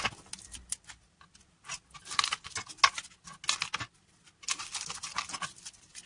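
Kitchen knife scraping and tapping on a wooden chopping board, gathering crushed garlic, in a quiet, irregular run of short scratchy strokes.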